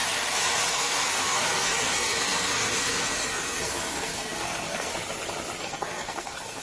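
Boiled moong dal with drumstick pieces hitting hot oil tempered with bay leaf and dried chillies in a kadai: a loud steaming hiss that slowly dies away, with scattered light crackles as it settles and a brief click near the end.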